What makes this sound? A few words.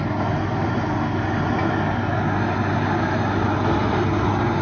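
motor grader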